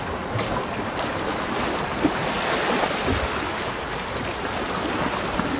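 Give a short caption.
Ocean surf.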